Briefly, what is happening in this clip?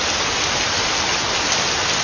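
Steady rain falling, an even hiss.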